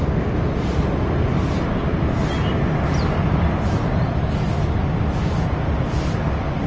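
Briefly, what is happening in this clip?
Jet airliner engines rumbling on approach to land, a steady low noise that grows slowly louder.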